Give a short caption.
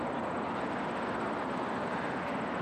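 Snowbirds' Canadair CT-114 Tutor jets flying over after take-off: a steady jet roar that neither rises nor fades.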